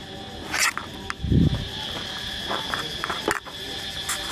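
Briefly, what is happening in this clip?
Insects chirring steadily in a high, even drone.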